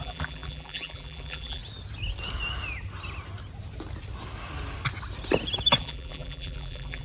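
Gray langurs moving and scrabbling on dry ground with faint rustling and pattering, and a few short high squeaky calls: one falling call about two seconds in and a couple of sharp squeaks near six seconds.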